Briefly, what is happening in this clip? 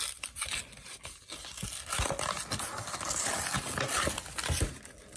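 Plastic blister packaging of a Pokémon card pack being torn and crinkled open by hand, in several sharp rips and rustles.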